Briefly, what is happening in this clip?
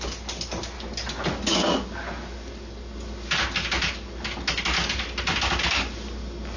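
A scattered series of small clicks and taps, in short clusters.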